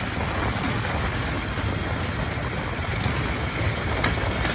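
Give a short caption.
Two chopper motorcycles cruising at steady speed: a steady low engine rumble mixed with wind and road noise.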